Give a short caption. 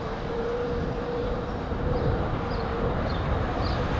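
Wind rushing over the microphone of a handlebar-mounted GoPro Hero 8 Black on a moving bicycle, mixed with tyre and road noise.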